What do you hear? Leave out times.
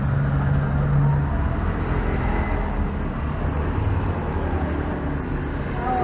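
Steady low rumble of background road traffic, slowly swelling and easing.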